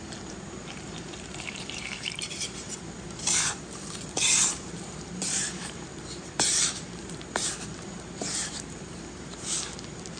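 Water poured from a glass measuring cup onto flour in a stainless steel bowl, then a wooden spatula stirring and scraping through the wet flour to mix a bread preferment. The scraping comes as a string of short strokes about a second apart. It is faint overall.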